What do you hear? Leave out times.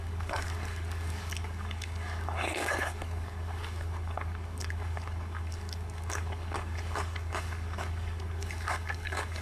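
Close-miked hand-eating of dal and rice: wet smacks and clicks of fingers mixing rice and dal on the plate, and chewing and biting in the mouth, with a few louder smacks scattered through. A steady low hum runs underneath.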